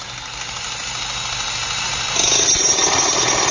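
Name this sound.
jackhammer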